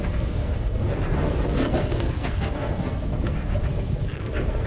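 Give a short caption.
Wind buffeting the microphone of a camera carried by a skier going downhill, a steady rumble.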